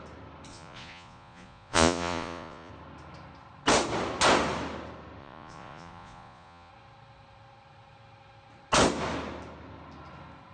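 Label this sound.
gunshot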